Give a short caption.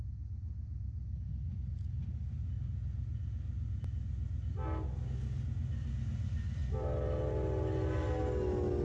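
Amtrak passenger train passing close by with a heavy, steady rumble and rail noise.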